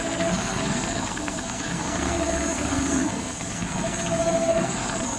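Large Richpeace CNC sewing machine stitching a pattern into heavy upholstery material: a steady, rapid needle chatter over machine hiss, with a whine that comes and goes several times as the sewing head travels.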